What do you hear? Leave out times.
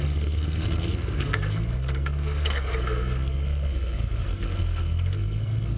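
Off-road rock buggy's engine running at low speed, its pitch rising and falling as the throttle is worked while crawling over rocks.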